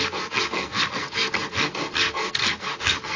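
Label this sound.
hand saw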